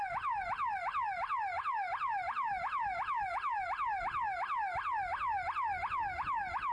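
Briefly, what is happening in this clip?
12-volt alarm siren horn sounding.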